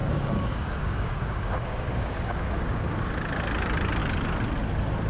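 City street traffic: motor vehicles running, with a steady low engine rumble close by.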